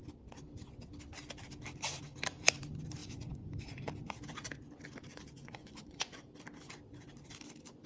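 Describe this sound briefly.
A sheet of origami paper being folded and creased by hand: irregular faint crinkles and rustles with occasional sharper crisp snaps as folds are pressed, over a low steady hum.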